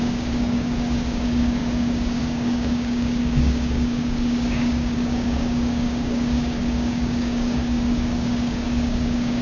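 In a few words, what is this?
faucet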